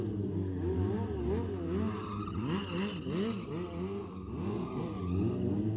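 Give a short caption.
Motorcycle engines revved hard, their pitch rising and falling constantly, as long-swingarm bikes drift, with tyre squeal coming and going.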